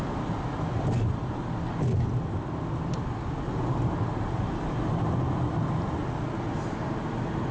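Steady road noise heard inside a moving car's cabin at highway speed: a continuous low rumble of tyres and wind.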